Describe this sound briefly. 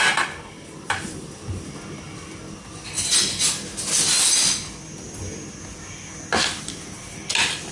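Metal spoon knocking and scraping against a ceramic bowl and plate while chicken is coated in batter and breadcrumbs: a few sharp clinks.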